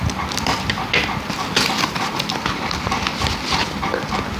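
Cardboard packaging being pulled open by hand: rustling with irregular sharp crackles and snaps of the cardboard and tape, the loudest near the end.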